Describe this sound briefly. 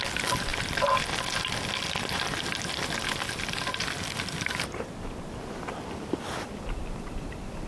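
Breaded crappie fillets sizzling and crackling in hot vegetable oil in a frying pan, with sharp clicks of a fork against the pan as they are lifted out.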